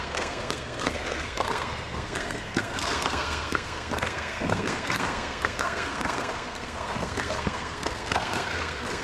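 Basketball game ambience in a gym: indistinct voices and crowd chatter, with scattered sharp knocks and thuds of a ball bouncing on the court.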